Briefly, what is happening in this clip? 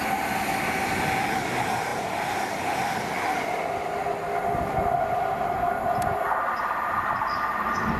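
A train moving through a station: a steady whine holds over the rumble of wheels on rail.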